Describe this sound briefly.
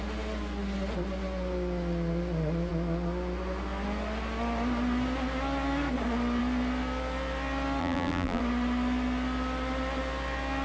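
BMW M3 GT race car's V8 engine heard onboard at racing speed.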